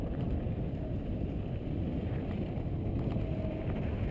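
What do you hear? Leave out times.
Wind rushing over a helmet-mounted camera's microphone, mixed with a mountain bike's tyres rolling fast over a dirt trail.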